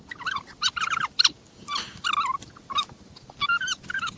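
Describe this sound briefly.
A person's voice sped up to a squeaky, chipmunk-like pitch, talking in quick, short phrases.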